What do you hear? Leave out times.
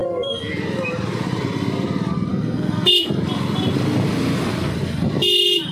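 Bajaj Pulsar 220 motorcycle riding along with its engine and road noise running steadily.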